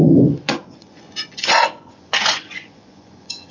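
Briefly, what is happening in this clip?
Plastic bread bag crinkling and rustling in many short, irregular bursts as slices of bread are pulled out and laid on a plate.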